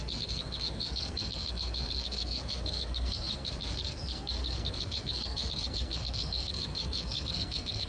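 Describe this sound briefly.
A steady, rapidly pulsing high-pitched trill from a chorus of calling frogs and insects.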